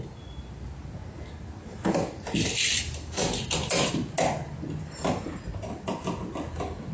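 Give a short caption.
Hand tools and electrical wire being handled: scattered small clicks, metal clinks and rustling.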